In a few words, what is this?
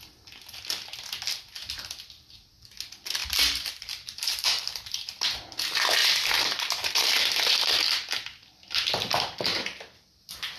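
soap wrapper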